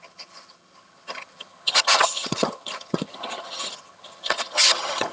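Handling noise from the recording device being moved and repositioned: a few sharp knocks and rubbing scrapes in two clusters, about two seconds in and again about five seconds in.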